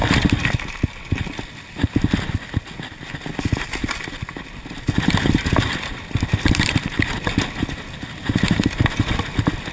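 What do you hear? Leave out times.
Mountain bike ridden fast down a dirt singletrack: a jumble of rattles and knocks from the bike bouncing over the bumpy trail, with low rumble.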